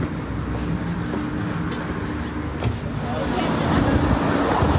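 Würzburg tram running on its rails, with a few sharp clicks from the track, then its motor whine rising in pitch and level from about three seconds in as it speeds up.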